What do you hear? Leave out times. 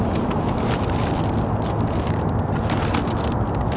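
Brown paper bag crinkling and rustling in irregular crackles as it is opened and rummaged through, over a steady low rumble.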